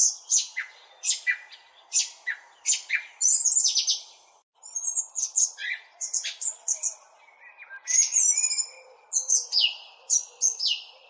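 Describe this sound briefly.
Small birds chirping and twittering in rapid runs of short, high calls, with brief gaps between the runs.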